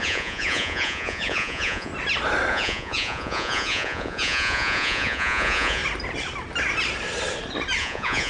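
Several small songbirds singing and chirping, mostly quick downward-sliding notes repeated again and again, with a few brief rustles between them.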